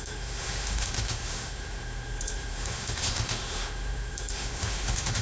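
Irregular clicking of a computer keyboard and mouse, short taps coming about two or three a second, over a low steady hum.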